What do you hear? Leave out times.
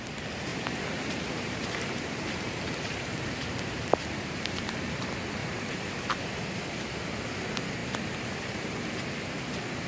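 Heavy thunderstorm rain falling steadily on a flooded asphalt parking lot, with a few sharp ticks.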